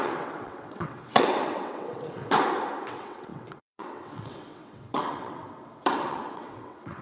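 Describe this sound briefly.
Tennis balls being struck by rackets and bouncing on the court in a long, continuous rally.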